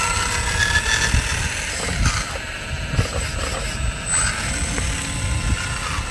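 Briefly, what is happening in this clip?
Electric motors of a radio-controlled scale Volvo excavator whining as it digs, swings its upper body and lifts its boom, the whine rising and falling in pitch with each movement, with a few short clicks.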